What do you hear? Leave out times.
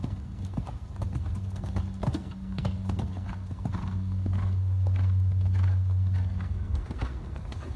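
Hoofbeats of a shod horse cantering over an arena's sand footing and jumping fences, an irregular run of dull thuds.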